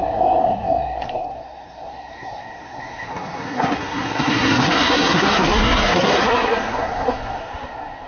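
Japanese level-crossing warning bell ringing in a steady ding-ding rhythm, about two strokes a second; it drops in level a little over a second in and stops near the end. An electric commuter train passes over the crossing, its wheels clattering over the rail joints, and is loudest around the middle.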